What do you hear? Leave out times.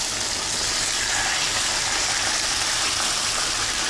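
Largemouth nannygai fillets frying in hot oil in a frying pan.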